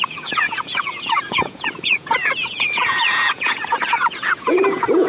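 A flock of young white meat chickens clucking in a rapid, overlapping jumble of short calls, with a louder burst of calling about three seconds in and a lower call near the end.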